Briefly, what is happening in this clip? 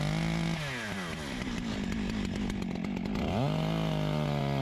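Stihl MS 661 two-stroke chainsaw on a 36-inch Alaskan chainsaw mill.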